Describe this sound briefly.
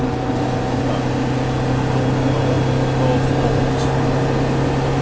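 Van engine running at motorway speed with steady road and wind noise, heard from inside the cab.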